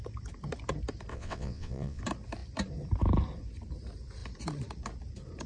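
Metal spoon beating eggs in a plastic container: quick, irregular clicks and scrapes of spoon on plastic. A single dull thump about three seconds in stands out above them.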